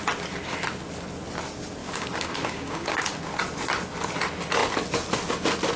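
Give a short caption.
Rustling and crinkling of an instant vanilla pudding mix packet as the powder is poured out into a steel mixing bowl.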